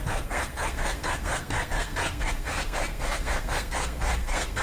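A paintbrush scrubbed rapidly back and forth on a canvas, blending oil paint, in an even rhythm of about five scratchy strokes a second.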